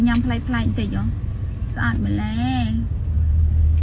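A woman talking, in two short stretches, over the steady low rumble of a moving car's cabin.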